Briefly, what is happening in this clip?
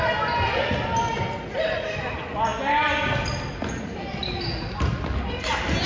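Basketball bouncing on a hardwood gym floor, with the voices of players and spectators echoing in the hall.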